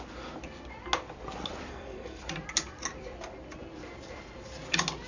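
Scattered sharp metal clicks and ticks of a hex key being worked in a bolt on a motorcycle footpeg bracket, with a quick cluster of clicks near the end.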